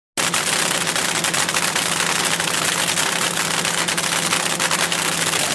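A car engine idling, a steady low hum under a loud, noisy rush, cutting in suddenly about a third of a second in after silence.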